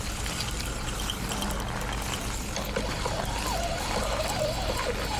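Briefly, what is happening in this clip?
Water trickling and sloshing while a crucian carp is played in on a spinning rod, with a faint click or two.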